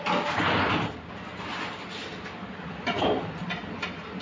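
Tile-setting handling noises: two loud scrapes in the first second, then a shorter scrape about three seconds in as a large tile is lowered with a suction-cup lifter into a bed of tile adhesive.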